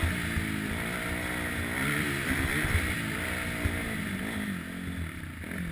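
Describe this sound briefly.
ATV (quad) engine running under way over a snowy track, its pitch climbing and falling as the rider speeds up and eases off.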